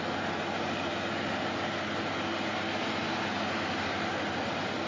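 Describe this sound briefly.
Heavy-haulage Kenworth trucks moving an oversize load: a steady diesel engine drone under a constant wash of noise, with no change in level.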